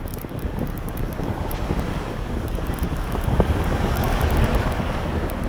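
Wind rushing over the microphone with a low rumble, swelling somewhat past the middle, with scattered light ticks and rattles.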